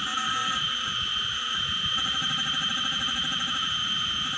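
Small CNC mill's spindle running with a steady high whine as the end mill cuts a white Delrin block, over a rough, shifting noise from the cut.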